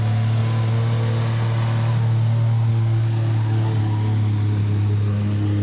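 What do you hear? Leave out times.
Mud-bog truck engines running hard: one engine holds high revs.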